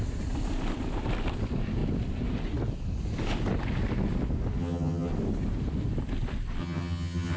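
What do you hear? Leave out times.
Wind buffeting an action camera's microphone on a mountain bike moving fast downhill, a steady loud rush, with tyre noise on the dirt trail and scattered knocks and rattles from bumps.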